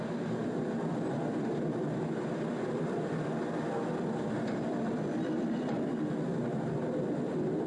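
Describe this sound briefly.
Steady, loud engine and traffic noise with no break or change.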